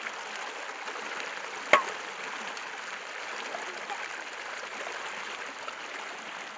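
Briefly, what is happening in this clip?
Fast-flowing river rushing steadily over rocks.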